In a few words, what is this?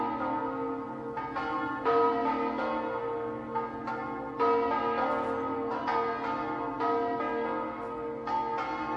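church bell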